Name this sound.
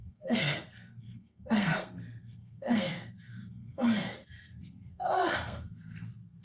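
grunting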